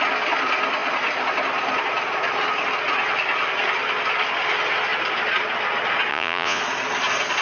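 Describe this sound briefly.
Areca nut cracking machine running, driven by a small engine: a steady, dense clatter and crackle of nuts being cracked over the engine's even running hum.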